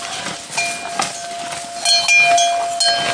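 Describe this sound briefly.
Small metal bells clinking and ringing irregularly over a steady ringing tone.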